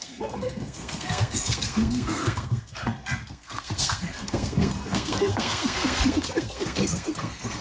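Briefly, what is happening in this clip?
Border Collie and Jack Russell terrier puppies play-fighting.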